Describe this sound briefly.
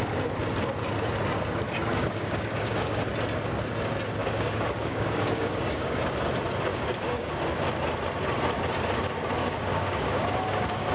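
Several antique farm tractor engines running at low speed as the tractors drive slowly past in a line, a John Deere diesel nearest. The sound is a steady, heavy drone with no change in pace.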